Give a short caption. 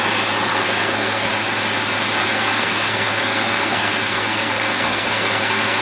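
Handheld propane torch burning steadily: a continuous, even hiss of the flame that does not change.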